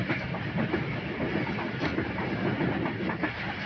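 Passenger train running at speed, heard from aboard: a steady rumble of wheels on rails with a few sharper clicks from the rail joints.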